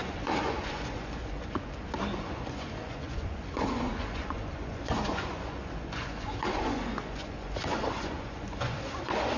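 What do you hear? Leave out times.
Tennis rally.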